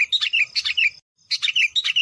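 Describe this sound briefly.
Sooty-headed bulbul calls played as a lure recording for trapping wild bulbuls.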